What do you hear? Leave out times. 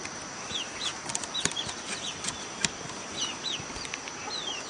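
Rural outdoor ambience.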